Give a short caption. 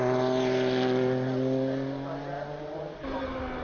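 Race car engines in three clips, one after another. First a Porsche 911 rally car's flat-six revving up and down through gear changes.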